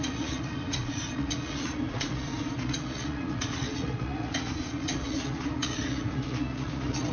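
Metal teppanyaki spatulas tapping and scraping on a steel griddle: a dozen or so sharp clinks at uneven intervals over a steady low hum.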